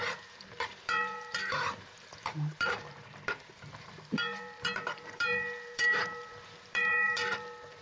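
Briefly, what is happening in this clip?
Diced carrots sizzling in hot oil in a kazan while a spoon stirs them, scraping and knocking against the pot. Many of the knocks ring briefly with a metallic tone.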